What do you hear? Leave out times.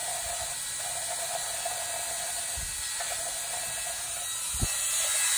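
Cordless drill spinning an engine valve against its seat through a rubber hose on the stem, lapping the valve with grinding compound.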